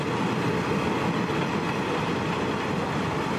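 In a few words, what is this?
train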